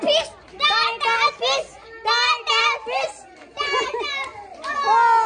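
A group of children shouting and cheering in short, high bursts. Near the end one long high shout falls slowly in pitch.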